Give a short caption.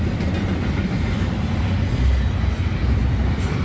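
Florida East Coast Railway intermodal freight train passing close by: the steady, loud rumble and clatter of container stack cars and trailer flatcars rolling over the rails.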